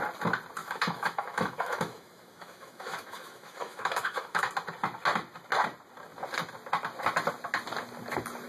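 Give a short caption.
Hard plastic star-shaped dog treat puzzle clattering and clicking as a puppy paws and noses at its layers and shoves it across a tile floor. The clicks and knocks come in irregular quick flurries.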